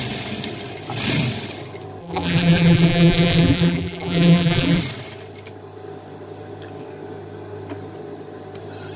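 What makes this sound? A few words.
sewing machine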